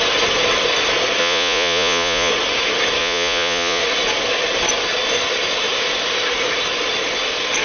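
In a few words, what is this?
hand mixer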